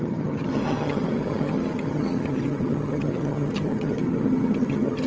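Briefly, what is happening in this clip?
Steady low mechanical hum with a few faint clicks and taps.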